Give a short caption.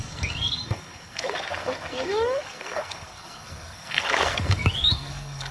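Water swishing and splashing around a hand line as it is cast and worked in a shallow river, in two short noisy swishes.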